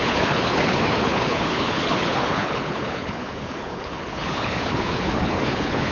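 Ocean surf breaking and washing up the beach around the feet, a steady rush that eases a little about halfway through and builds again.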